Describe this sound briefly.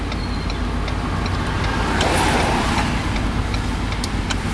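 Car engine and road noise heard from inside the cabin as it drives slowly.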